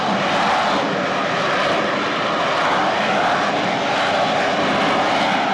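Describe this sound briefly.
AV-8B Harrier II's Rolls-Royce Pegasus turbofan running at high power as the jet hovers on vectored thrust: a loud, steady jet noise that wavers slightly in tone and level.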